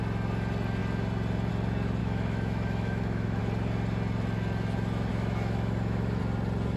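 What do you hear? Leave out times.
John Deere riding lawn tractor's engine running steadily under load while it tows a weighted pallet drag over loose dirt, heard close up from the machine.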